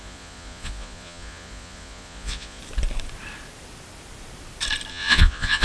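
Sharp clicks and knocks picked up underwater as a Water Wolf camera on a fishing line bumps against the rocky, kelp-covered bottom: a few single clicks and a dull thump, then a loud cluster of knocks near the end.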